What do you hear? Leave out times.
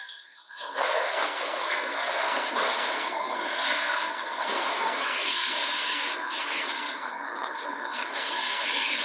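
Handheld salon shower head spraying water onto hair and scalp at a shampoo basin, with the water splashing and running into the sink.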